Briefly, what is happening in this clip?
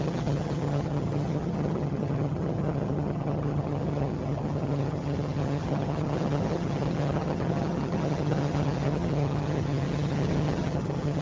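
Tow boat's engine running steadily at speed while pulling a wakeboarder, a constant low hum, with water rushing in the wake and wind on the microphone.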